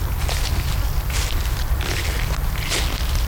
path of seasons, Piramida, Maribor, Slovenia - summer morning
mown meadow, quiet crickets, walk